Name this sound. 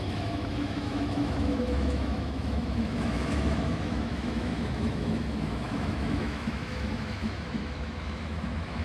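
tram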